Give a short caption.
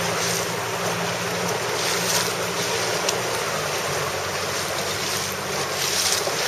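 Wind buffeting the microphone over the rush and slap of water on a moving boat, with a faint low steady hum underneath.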